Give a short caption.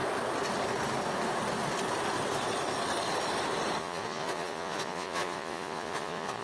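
ACE Trains O gauge model train running on the layout's track: a steady rumble and rattle of wheels over the rails.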